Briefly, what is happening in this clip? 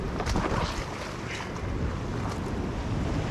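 Rough sea surging and breaking on coastal rocks, with wind buffeting the microphone.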